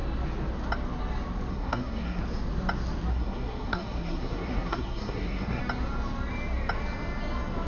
slovenska cesta, ljubljana - traffic signals